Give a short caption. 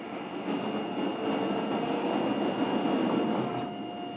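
EZ Boardwalk Jr. band sawmill running steadily: the engine's hum with a steady high whine.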